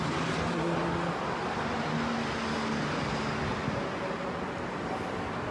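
Steady background rush of an indoor car showroom, even and without distinct events, with faint low tones drifting in and out about a half to two and a half seconds in.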